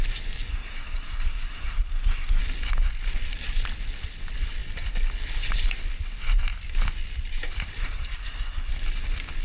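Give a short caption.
Cube Stereo mountain bike ridden fast down a dirt singletrack: tyre rumble and rattle from the bike, with wind buffeting the microphone and sharp knocks over bumps.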